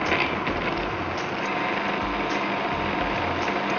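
Food processor motor running steadily, its blade churning a dry, crumbly shortbread mix of flour, cold butter, sugar and peanut butter.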